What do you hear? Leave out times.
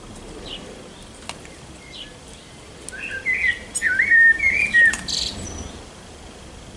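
Birds chirping.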